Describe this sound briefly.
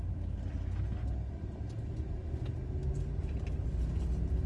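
Car engine and road noise heard from inside the cabin, a steady low rumble.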